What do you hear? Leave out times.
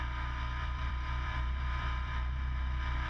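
Radio-controlled helicopter's motor and rotor running steadily in flight, heard from the camera mounted on it: a steady whine over a low drone.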